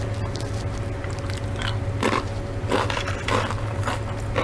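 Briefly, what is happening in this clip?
Tortilla chips being bitten and chewed close to the microphone: faint, irregular crisp crunches scattered throughout, over a steady low hum.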